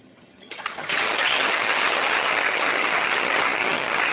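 Audience applauding in an auditorium, starting about a second in and then holding steady, at the end of a speech.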